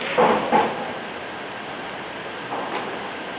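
Pool balls knocking twice in quick succession a little under a second in, then a faint click about three seconds in, over low hall ambience.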